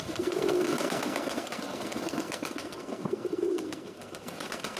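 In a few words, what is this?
pigeon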